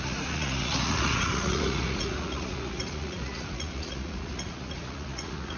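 Street traffic running past a pedestrian crossing, a low rumble that swells as a vehicle passes about one to two seconds in. Under it, the crossing's audible signal ticks slowly, quickening into rapid ticks right at the end as the signal turns to walk.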